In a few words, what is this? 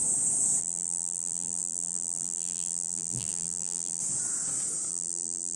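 insects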